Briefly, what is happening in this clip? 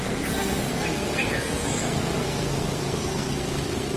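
Forest ambience.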